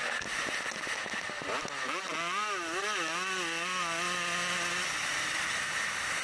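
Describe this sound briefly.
KTM two-stroke motocross bike's engine running hard on track, its pitch climbing and falling with throttle and gear changes.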